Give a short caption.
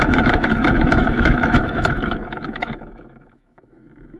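Alternator-converted electric go-kart running across grass, its motor giving a steady whine over rattling knocks from the frame.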